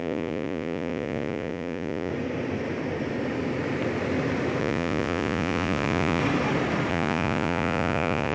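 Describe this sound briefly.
SUV driving slowly on a dirt forest track, engine running under the sound of tyres on dirt. There are two takes.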